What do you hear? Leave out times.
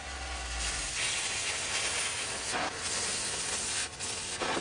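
Oxy-fuel cutting torch hissing as its jet blows through an old weld on the steel frame bracket.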